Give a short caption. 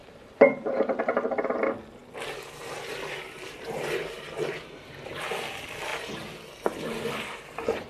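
A wooden spoon stirring chopped tomatoes into browned mince in a hot cast-iron Dutch oven, the liquid hissing and sizzling in swells as it is worked through.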